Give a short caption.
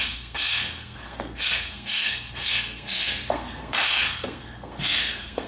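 Martial artists performing a form.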